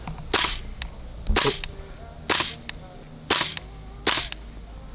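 Airsoft gun firing single sharp shots, five of them about a second apart, each with a short ringing tail.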